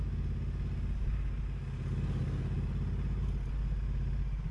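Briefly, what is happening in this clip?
Triumph Speed Twin 900's parallel-twin engine running under way, heard from the rider's seat. Its note holds steady for stretches.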